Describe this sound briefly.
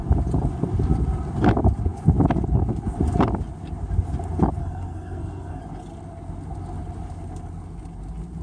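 Vehicle engine running at low speed with a steady low drone, heard from inside the cab.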